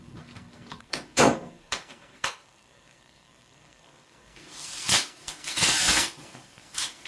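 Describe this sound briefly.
Scattered knocks and clicks of someone moving about a small room.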